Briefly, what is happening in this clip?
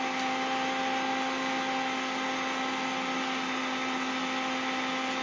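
Electric blender's grinding jar running steadily at full speed, milling dry whole spices and herbs into powder.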